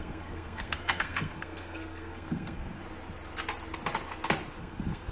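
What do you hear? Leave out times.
A cassette tape in its clear plastic case and its folded paper insert being handled.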